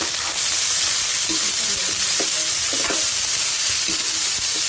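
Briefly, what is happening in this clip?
Diced pork, garlic and onion sizzling in oil in a wok, with a metal spatula scraping and tapping the pan.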